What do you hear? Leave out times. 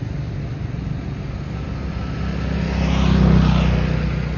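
Road traffic passing nearby: a steady low engine hum.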